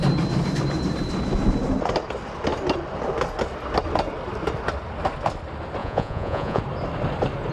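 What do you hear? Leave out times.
Durango & Silverton narrow-gauge steam train running on its track, its wheels clicking over the rail joints.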